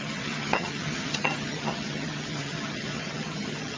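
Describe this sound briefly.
Ground pork, chayote and carrot strips sizzling and being stirred in a stainless steel pan, a steady frying hiss.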